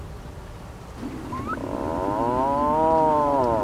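Atlantic puffin giving one long call that starts about a second in and rises and then falls in pitch over roughly two and a half seconds, with a short upward note just before it.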